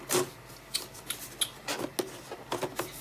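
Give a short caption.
Hard plastic game player boards clicking and knocking against each other and the box as they are handled and lifted out.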